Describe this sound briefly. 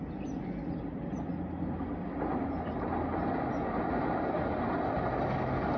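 Diesel Anpanman express train crossing a steel truss bridge.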